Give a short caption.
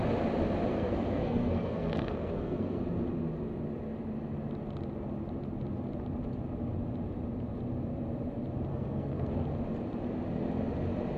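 Car engine and road noise heard from inside the cabin while lapping a race circuit, the engine note rising and falling with throttle and gear changes.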